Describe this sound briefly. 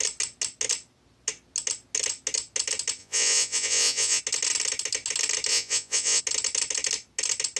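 Relay on a VXT-24 boiler water feeder control board clicking erratically.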